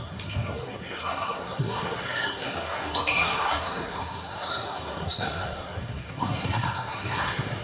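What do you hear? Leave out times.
Floorball game in play: players' voices calling out and echoing in a large sports hall, with scattered knocks of sticks, ball and feet on the court.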